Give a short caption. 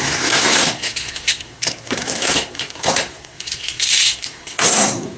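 Utility knife cutting the packing tape along the seam of a large cardboard box: a scatter of clicks and taps from the blade and hands on the cardboard.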